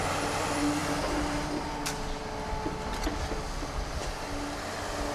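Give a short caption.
Liebherr 946 excavator working during a house demolition: its engine and hydraulics run steadily under load, with held whining tones that shift in pitch, broken by intermittent crashes and cracks of breaking building debris.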